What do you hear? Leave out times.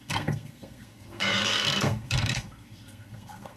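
Handling noises over a low steady hum: a short knock.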